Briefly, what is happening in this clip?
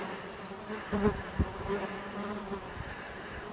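Steady buzzing of flying insects, a slightly wavering drone that holds the whole time.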